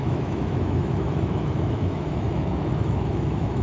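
Steady outdoor ambience: a continuous high, even insect drone, typical of crickets, over a low steady rumble.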